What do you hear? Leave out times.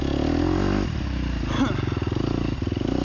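Off-road motorcycle engine running hard under constant throttle changes, revving up and dropping back again and again, with clattering knocks from the bike over rough ground.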